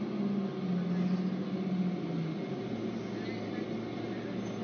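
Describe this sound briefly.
Onboard a 2007 Orion VII diesel city bus under way: the diesel engine's drone rises and falls in pitch as the bus speeds up and shifts gears.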